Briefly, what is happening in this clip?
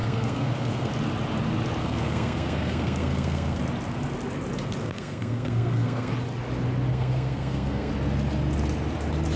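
Water from the fan jets on a water-fed pole brush spraying and running down shop window glass, a steady rain-like patter, with a low hum underneath.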